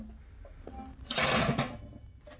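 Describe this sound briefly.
Steel top lid of a homemade welded-steel camping wood stove being lifted open.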